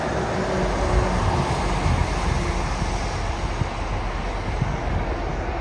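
Jet engines of a landing twin-engine widebody airliner heard from a distance as a steady whooshing rumble, without sharp changes, as it flares and touches down on the runway.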